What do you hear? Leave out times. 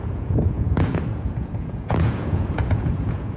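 Fireworks display.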